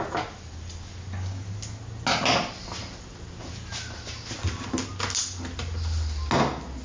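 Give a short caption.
A few sharp knocks and clatters as a cordless drill and a spool of fishing line are handled on a wooden workbench.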